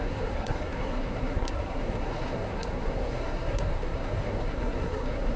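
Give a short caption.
Steady, low background hum.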